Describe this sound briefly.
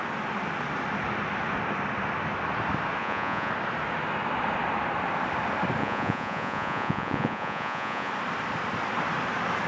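Steady noise of traffic and distant jet aircraft engines.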